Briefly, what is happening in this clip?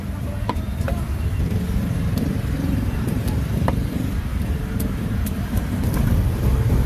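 Steady low rumble of city street traffic.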